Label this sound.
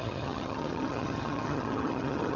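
vehicle engine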